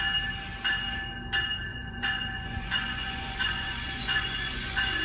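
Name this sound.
train bell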